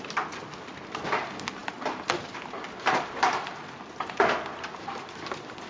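Large hail coming down and striking the ground and hard surfaces: a steady rush with irregular louder hits from single stones, roughly one a second.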